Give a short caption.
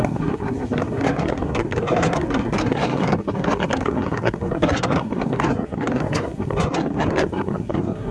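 Damen ASD 2411 harbour tug's twin 16-cylinder turbocharged Caterpillar diesels running, a steady hum with a high whine over wash and wind noise on the microphone.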